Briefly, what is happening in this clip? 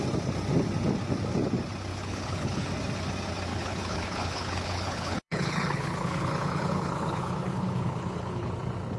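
Diesel engines of farm tractors and a backhoe loader running steadily.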